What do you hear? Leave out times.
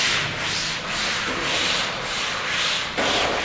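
A cloth wiping chalk off a chalkboard.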